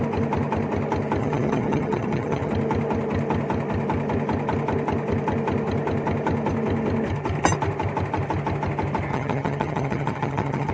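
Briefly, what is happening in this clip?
Small boat's engine running at low speed with a fast, even beat.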